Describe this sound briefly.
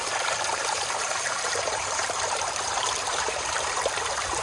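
Shallow creek trickling steadily over rocks and pebbles.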